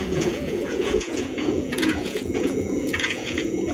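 Domestic pigeons cooing continuously, several coos overlapping, with a few light clicks.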